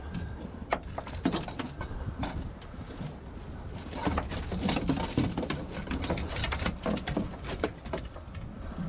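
Irregular knocks, clicks and scrapes as a landed red drum is handled in a landing net on a fiberglass boat deck, busiest from about four to eight seconds in. A steady low rumble of wind and water runs underneath.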